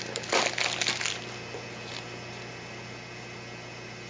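Plastic wrapping being peeled off a small plastic toy bottle: one sharp crack about half a second in and some crinkling, then only faint room tone with a low steady hum.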